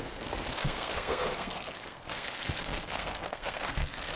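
Plastic packaging crinkling and rustling as it is handled, with a brief pause about two seconds in.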